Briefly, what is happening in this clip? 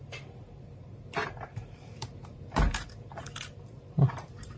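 Scattered clicks and light knocks as metal tweezers work the battery loose from a Samsung Galaxy Tab 4's frame.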